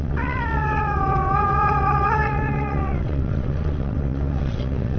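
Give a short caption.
Tabby cat meowing while being stroked.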